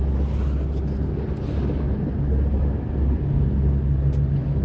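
A motor running at a steady low drone, its pitched hum growing stronger about three and a half seconds in.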